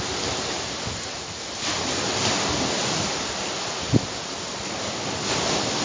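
Sea surf washing against the shore under strong wind, with the wind buffeting the microphone; the noise swells up about one and a half seconds in and again near the end. A single sharp tap sounds just past the middle.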